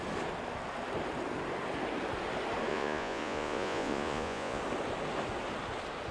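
Whitewater rapids rushing and splashing around the bow of a canoe running through them, a loud, steady roar of water.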